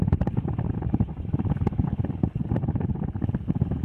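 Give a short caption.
Wind buffeting the microphone: a loud, uneven, crackling rumble that sets in suddenly.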